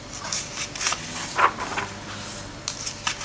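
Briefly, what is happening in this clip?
Glossy pages of a stapled comic book turned and smoothed flat by hand.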